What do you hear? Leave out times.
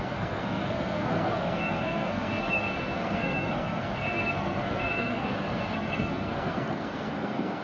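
Steady, even rumble of distant container-terminal machinery.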